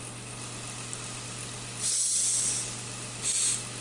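Two breathy exhalations, sighs of exasperation, one about two seconds in and a shorter one near the end, over a steady low electrical hum.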